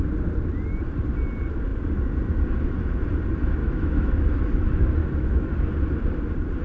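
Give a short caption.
Steady wind rushing and buffeting over the camera microphone of a paraglider in flight, a continuous low rumble with a hiss above it.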